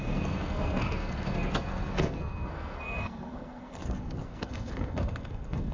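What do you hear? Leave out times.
Fire truck's engine running.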